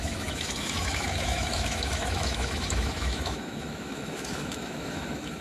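Water pouring into the pot of a lit canister gas camping stove, stopping a little over halfway through; a quieter steady hiss carries on after it.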